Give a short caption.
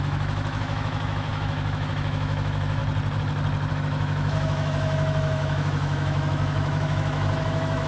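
Austin-Western road grader's engine idling steadily.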